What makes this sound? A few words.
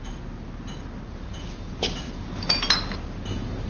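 glassware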